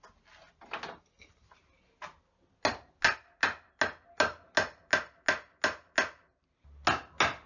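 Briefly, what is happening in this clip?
Sharp wooden knocks as a pine table leg's dovetail is driven into its slot in a pine pedestal column.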